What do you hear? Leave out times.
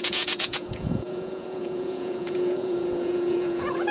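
Power drill with a 1/8-inch bit running steadily, pre-drilling pilot holes in wood so the screws won't split it.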